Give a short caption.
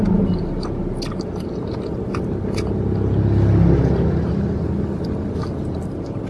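Steady hum of a car heard inside its closed cabin.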